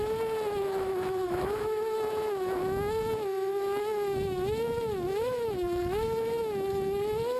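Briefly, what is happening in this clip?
ImmersionRC Vortex FPV racing quadcopter's brushless motors and propellers whining, as heard from the camera on board. The pitch keeps rising and dipping with the throttle.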